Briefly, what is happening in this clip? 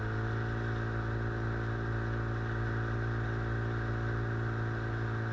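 Small outboard motor pushing an inflatable boat upriver, running steadily, its pitch dipping and rising several times as the throttle changes. The motor is still being run in.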